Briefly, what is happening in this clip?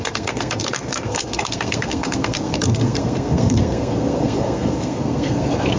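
Scattered hand-clapping from a small audience.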